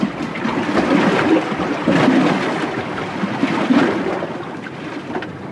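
Water splashing and sloshing against the hull of a small sailboat under way in choppy water, in irregular surges that grow quieter near the end.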